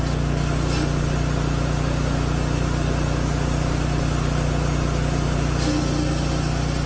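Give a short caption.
Hudson Oscar 336 portable band sawmill running at a steady high engine speed as its band blade cuts through a cherry log.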